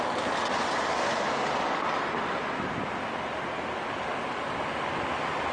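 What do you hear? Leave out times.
Street traffic noise: vehicles pass close by in three swells of noise that rise and fade.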